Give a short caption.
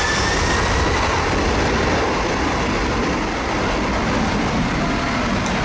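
Boeing 747's four jet engines at takeoff power behind the beach: a loud, steady jet-blast roar.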